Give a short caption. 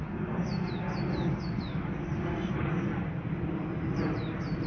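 Small birds chirping in short, quickly falling notes, repeated many times, over a steady low rumble.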